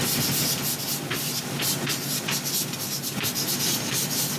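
Chalk writing on a chalkboard: faint scratches and light taps as a word is written out by hand.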